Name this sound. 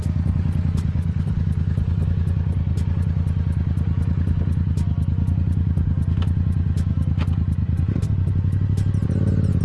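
motorcycle engine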